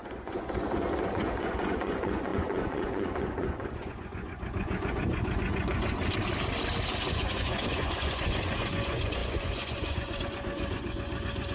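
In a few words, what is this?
tractor engine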